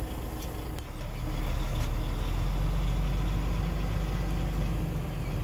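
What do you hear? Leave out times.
Heavy diesel engine running steadily with a low rumble.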